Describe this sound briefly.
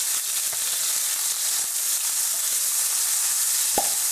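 Ground-beef patties frying in hot fat in a non-stick pan, with a steady, high-pitched sizzle.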